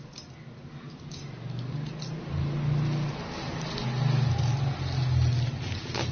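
Bubble-wrapped parcel being handled and turned over: the plastic crinkles, with scattered sharp clicks, over a low hum that shifts in pitch.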